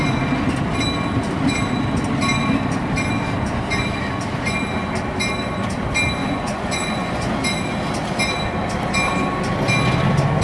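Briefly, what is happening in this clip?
Richmond Pacific's diesel switcher locomotives, led by the new Knoxville Locomotive Works SE15B, running as they move slowly through the yard.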